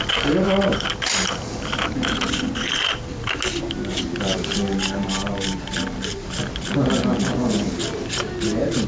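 SilencerCo Omega 36M suppressor's piston kit being threaded by hand into the metal suppressor tube. Faint scrapes and scattered clicks at first, one sharper click, then an even run of quick small metallic clicks, about six or seven a second, as the threads turn.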